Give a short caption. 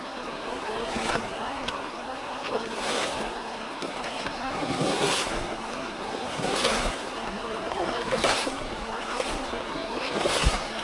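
River water rushing steadily over the riverbed.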